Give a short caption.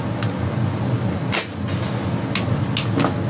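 Steel impact socket being pushed onto, twisted on and pulled off the hog-ring (friction ring) anvil of a DeWalt DCF899 impact wrench, over a steel bench.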